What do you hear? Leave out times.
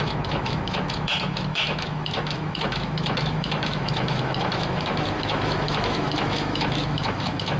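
Hand-tool work on a Yamaha 15 hp outboard engine being stripped for a bearing change: a rapid run of small metallic clicks.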